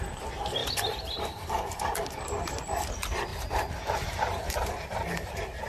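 Dogue de Bordeaux dogs panting and snuffling as they mouth and tussle over a chew toy, with a few sharp clicks.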